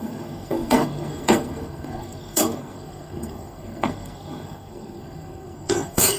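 A metal spoon stirs cluster beans in water in an aluminium pressure cooker, knocking against the pot four times. A louder clatter of metal on metal follows about five and a half seconds in.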